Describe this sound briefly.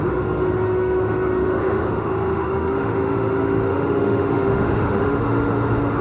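Small single-cylinder engine of a Dax mini motorcycle running steadily under way, its note creeping slightly higher.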